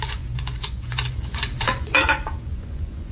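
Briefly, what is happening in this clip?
Desk handling sounds: paper rustling and scattered light knocks and clicks, with a few heavier dull thunks, over a steady low hum.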